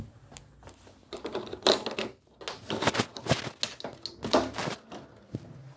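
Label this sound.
hand tools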